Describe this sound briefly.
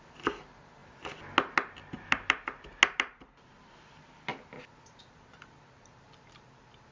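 A kitchen knife chopping food finely on a wooden cutting board.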